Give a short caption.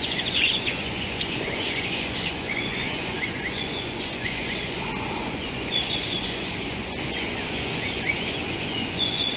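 Outdoor bush ambience: a steady high-pitched insect drone with scattered short bird chirps over a low wash of background noise.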